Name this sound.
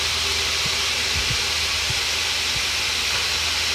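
background noise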